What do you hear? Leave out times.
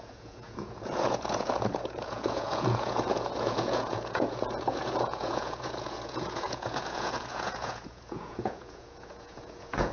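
Plastic bags of frozen vegetables crinkling and rustling as they are handled, in two long stretches, with a few sharp knocks in between.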